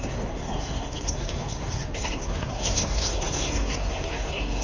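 Water from a sink tap splashing as hands rinse a face, with irregular splashes and drips: a sharp splash right at the start and a cluster of them about three seconds in.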